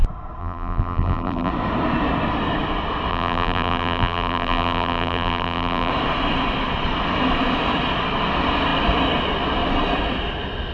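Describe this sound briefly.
A train running along the rails.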